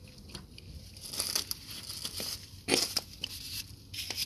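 Small clicks and rustling handling noises as the plastic oil filler cap of a 2010 Toyota RAV4 engine is fitted and screwed down after the oil top-up, with one louder scrape a little over two and a half seconds in.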